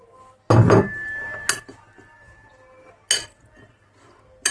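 Cutlery and dishes clinking: a heavy knock about a second in that leaves a brief ringing tone, then three more single sharp clinks about a second and a half apart.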